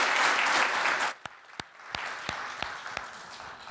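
Audience applauding. The applause dies away about a second in, leaving a few scattered single claps.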